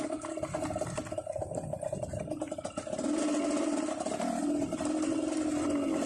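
Dirt bike engine running as the trail motorcycle is ridden along a grassy track. The note sags and wavers briefly about a second in, then holds steady again.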